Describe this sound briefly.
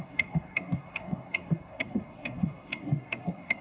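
Automatic soldering machine running.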